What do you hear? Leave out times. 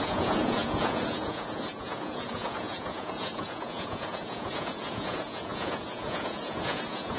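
Vega Altair folder-gluer running in production: a steady mechanical clatter and hiss, with dense rapid clicking as the cardboard blanks feed along the belts.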